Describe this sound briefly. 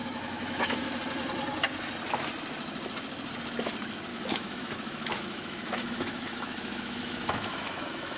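Small outboard motor on an inflatable dinghy idling steadily, with scattered sharp knocks and clicks over it.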